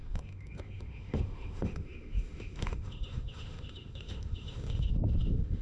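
A few sharp knocks and low handling rumbles as a motorcycle boot and the camera are moved about, the loudest near the end. Behind them, a bird sings a fast series of short repeated chirps, about five a second, stepping up in pitch about halfway through.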